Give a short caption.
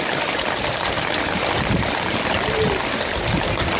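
Steady rain falling on leaves and ground: an even hiss dotted with the ticks of individual drops.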